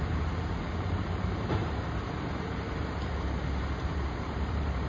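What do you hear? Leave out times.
Diesel engine of a Caterpillar high-reach demolition excavator running steadily under load as its hydraulic attachment works at a building's concrete floor slab, a continuous low rumble that swells slightly now and then.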